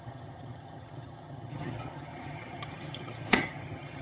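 Handling of a spice shaker over a baking dish: a soft low thump about halfway through and one sharp click about three and a half seconds in, over a steady low hum.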